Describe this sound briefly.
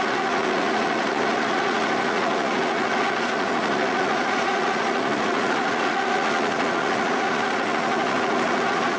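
Giddings & Lewis horizontal boring mill running under power.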